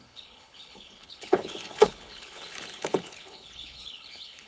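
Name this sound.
hammering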